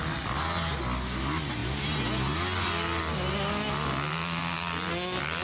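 Several motocross dirt bike engines revving, their pitch rising and falling as throttles open and close, with the sounds of more than one bike overlapping.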